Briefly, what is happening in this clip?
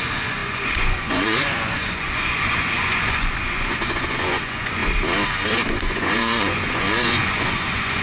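Dirt bike engine under hard riding, its pitch repeatedly rising and falling as the rider works the throttle and shifts, heard from the rider's helmet with a steady rush of wind and track noise underneath.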